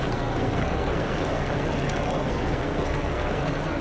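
Steady trickle of water circulating in a large fish display tank, with a low steady hum underneath.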